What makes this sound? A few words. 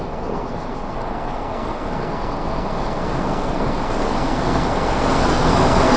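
steam locomotive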